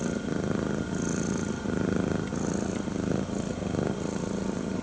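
Domestic cat purring steadily, the purr swelling and easing about every second and a half.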